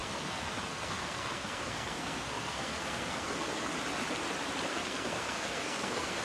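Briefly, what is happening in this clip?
Water from a natural spring running out of rock, a steady even rush of flowing and splashing water.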